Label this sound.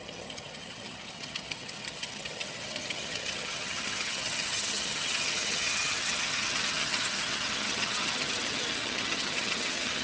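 model train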